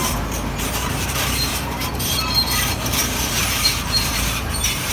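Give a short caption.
Heavy earthmoving machinery working stone: a diesel engine running steadily, with irregular clanks, squeaks and clatter of rock and metal, a few sharper knocks standing out.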